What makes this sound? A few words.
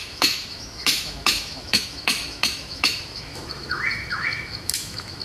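wooden knocks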